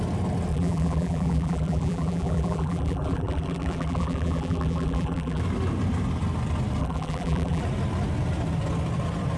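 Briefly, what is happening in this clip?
Engine of an off-road race buggy idling steadily, a loud low hum with no revving.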